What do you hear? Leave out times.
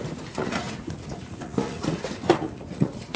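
A small metal wood stove being loaded with firewood and lit.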